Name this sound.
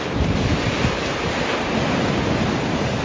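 ocean surf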